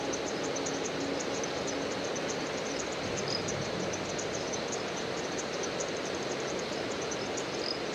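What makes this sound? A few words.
insect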